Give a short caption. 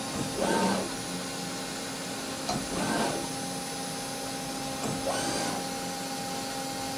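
CNC vertical mill spot-drilling a bolt circle in a steel ring.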